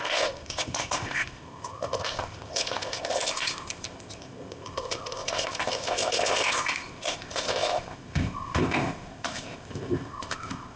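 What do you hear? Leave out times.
A spoon clinking and scraping on a ceramic plate, with dry rattling as crispy sambal is shaken out of a glass jar onto rice.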